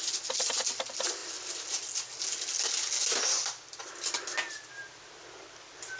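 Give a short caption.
A kitten pawing and scratching at a corrugated cardboard scratcher box, reaching into the hole in its side: irregular bursts of scraping and tapping on the cardboard, some in quick clusters.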